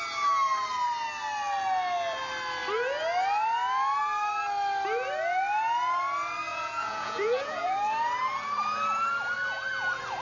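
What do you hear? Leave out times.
Several fire truck sirens sounding at once: fast yelping warbles and slow rising-and-falling wails.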